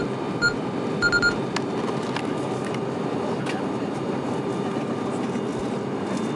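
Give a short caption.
Steady drone of an airliner cabin in flight: engine and airflow noise.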